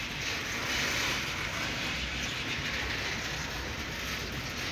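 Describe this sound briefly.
Freight wagons of a bauxite ore train rolling past on broad-gauge track.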